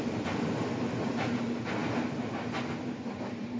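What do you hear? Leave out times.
Berlin S-Bahn class 481 electric train pulling away from the platform.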